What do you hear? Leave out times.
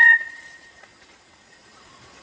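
Birds-of-paradise calling.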